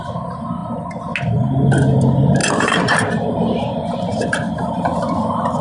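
Light clicks and clinks of a wiring connector and a broken wire being handled by hand, with a sharp click about a second in and a cluster of clicks and scrapes near the middle, over a steady background hum.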